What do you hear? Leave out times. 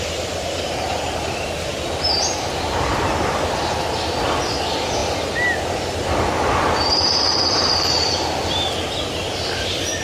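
Outdoor ambience.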